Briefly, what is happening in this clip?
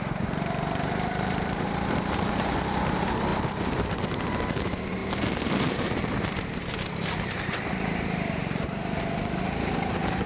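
Onboard sound of an indoor racing kart at speed: its motor's pitch climbs steadily along the straights and drops back for the corners, several times over, with wind noise on the camera.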